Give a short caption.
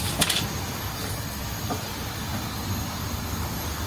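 Knocks on a steel sac griddle as gözleme are handled with a wooden paddle.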